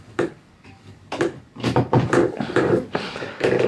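Handling noise from a plastic mobile phone and its charger connector: a string of short, irregular clicks and knocks as the charger plug is fitted and the handset is handled.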